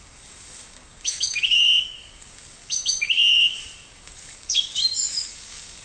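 A small songbird singing three short phrases, each a quick run of high notes, some ending in a held whistle.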